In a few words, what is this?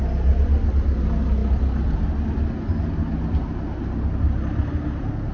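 vehicle engine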